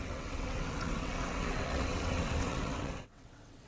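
Steady outdoor ambient rumble with a hiss over it, cutting off abruptly a little over three seconds in.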